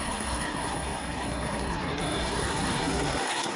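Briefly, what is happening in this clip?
Semi truck's diesel engine idling with a steady low pulsing beat, heard close with the hood open.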